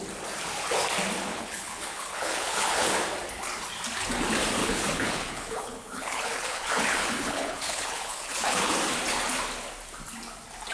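Water splashing and sloshing as a diver swims across the surface of a cave pool, coming in surges about every two seconds with the strokes.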